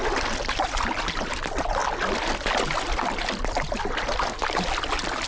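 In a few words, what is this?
paddling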